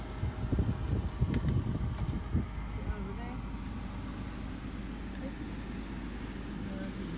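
Steady engine and road noise heard from inside a slowly moving car's cabin, with some irregular low thumps and rumbles in the first few seconds.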